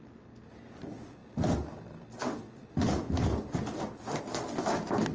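A blue rubber balloon being handled close to the microphone: a run of sharp rubbing and knocking noises, a few at first, then bunched closely together from about three seconds in.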